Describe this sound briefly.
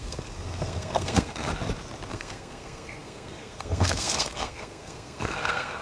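Wind gusting through bamboo leaves, rustling in several short bursts.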